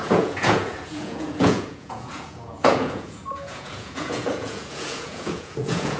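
A smartphone set down on a wooden tabletop with a sharp knock about three seconds in, followed half a second later by a brief chime as it starts wireless charging. Several smaller knocks and handling noises come before and after.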